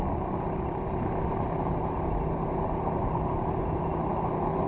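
Loncin 125 minibike's single-cylinder four-stroke engine running at a steady cruise, its hum holding one pitch, under a thick rush of wind on the rider's microphone.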